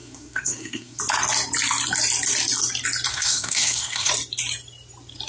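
Cornstarch slurry pouring from a bowl into a pot of sugar water, splashing in uneven gushes as it is stirred in with a spatula; the splashing eases off about a second before the end.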